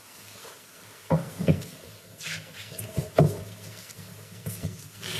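A book being handled and its pages turned on a wooden lectern: a few sharp knocks, the loudest about one and a half seconds in and again about three and a half seconds in, with soft page rustles between.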